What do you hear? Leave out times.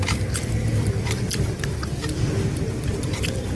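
Close-up mouth sounds of someone chewing rice and steamed fish: irregular small wet clicks and smacks, over a low steady rumble.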